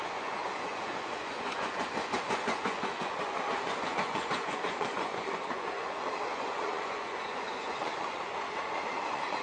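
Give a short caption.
Blue passenger coaches of a train rolling past on the near track, their wheels clicking rhythmically over the rail joints.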